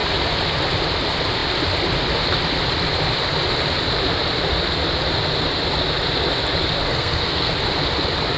樂合里, Yuli Township - In the stream edge
Stream, Crowing sound, Birdsong, Traffic Sound
Hualien County, Taiwan